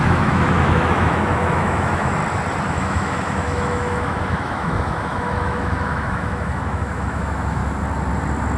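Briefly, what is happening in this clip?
Highway traffic passing.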